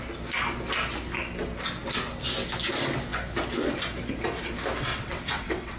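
A person chewing and eating close to the microphone, with an irregular run of wet mouth clicks and lip smacks.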